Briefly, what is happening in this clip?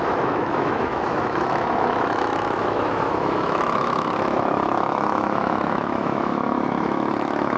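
Busy city road traffic of motorbikes and cars passing.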